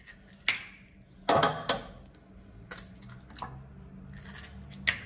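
Eggs being cracked into an enamel bowl of buttermilk: a handful of separate sharp taps and clinks of eggshell on the bowl's rim and of shells set down on a ceramic saucer.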